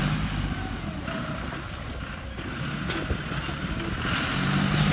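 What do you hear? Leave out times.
John Deere tractor's diesel engine working under load as its front blade pushes into a tree stump and brush.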